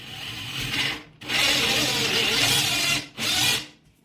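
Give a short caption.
DeWalt 20V XR cordless drill turning a hole saw into a door, cutting the lock holes.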